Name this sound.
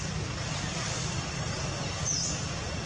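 bird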